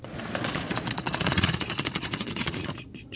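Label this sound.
toy train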